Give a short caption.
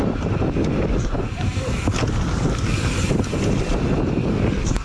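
Wind rushing over a GoPro camera's microphone on a fast downhill mountain bike run, mixed with tyres rolling over dirt and rock and the bike rattling over rough ground.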